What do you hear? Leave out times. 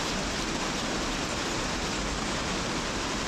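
Steady rushing of river water flowing through a rocky pool, with a few brief whooshes.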